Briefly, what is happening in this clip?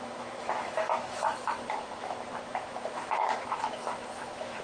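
Shar-Pei puppy chewing raw chicken ribs: irregular crunches and clicks of bone and teeth.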